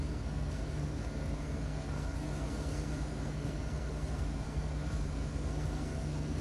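Inboard engine of a 2008 Malibu VLX wake-surf boat running steadily at surf speed, a constant low drone, over the rush of churning wake water behind the stern.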